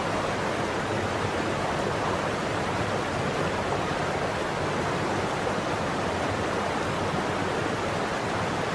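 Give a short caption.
Steady rain falling.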